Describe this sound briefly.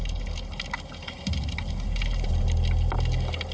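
Underwater sound picked up by a snorkeler's camera: a muffled, wavering low rumble of moving water with scattered faint clicks.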